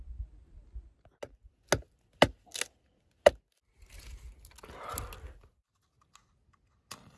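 Dry dead wood being snapped by hand for firewood: a run of sharp, separate cracks, then a longer splintering crunch. Near the end comes a short click followed by a brief rustle.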